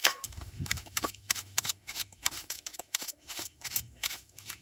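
A small knife chopping shallots and tomatoes in a stainless steel bowl, its blade clicking against the steel in a quick, irregular series of taps. A faint low rumble runs underneath.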